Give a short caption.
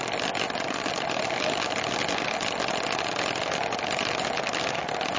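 Steady rushing wind over the microphone, mixed with tyre noise on asphalt, while riding along a paved road.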